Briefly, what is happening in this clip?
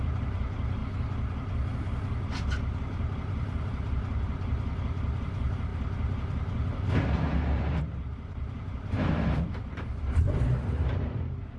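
A boat's inboard diesel engine running steadily during slow manoeuvring.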